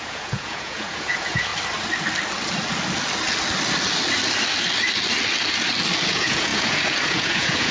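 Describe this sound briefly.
H0-scale model container train, hauled by an NSB Di 3 model diesel locomotive, running past on the layout track.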